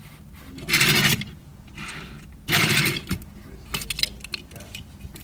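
Diecast Matchbox Range Rover Evoque toy car rolling on a cutting mat: two short, quiet rolling rasps of its small wheels about two seconds apart, then a few light clicks.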